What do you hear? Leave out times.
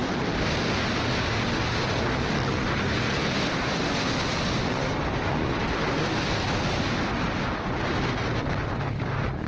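Dirt bike engine running hard under throttle, with wind rushing over the helmet-mounted microphone.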